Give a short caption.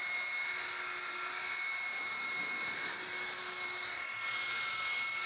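Electric rotary car polisher running at a steady speed with its polishing pad on the car's paint: a loud, even motor whine that holds one pitch throughout.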